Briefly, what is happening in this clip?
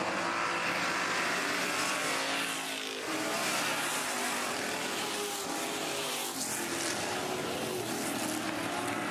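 A pack of eight-cylinder stock cars racing on a dirt oval, several engines running at once at full throttle.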